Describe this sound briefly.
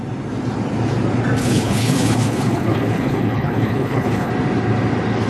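Clear plastic produce bag rustling in several short bursts as plums are picked and dropped into it, over a steady low background rumble.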